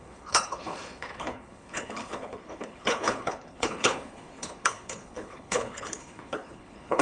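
Steel C-clamp being unscrewed and lifted off an angle-iron jig holding a steel tube: irregular metallic clicks, scrapes and small clinks.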